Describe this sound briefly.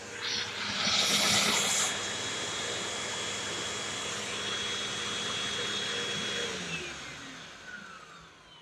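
Hoover Rewind upright vacuum cleaner running steadily on carpet, sucking up spilled corn-cob bird litter.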